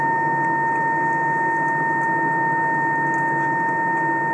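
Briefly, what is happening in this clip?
Cabin noise inside an Airbus A319 taxiing.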